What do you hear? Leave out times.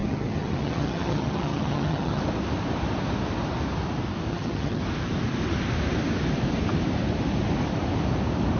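Ocean surf breaking and washing up the shore, swelling and easing as the waves come in, with wind rumbling on the microphone.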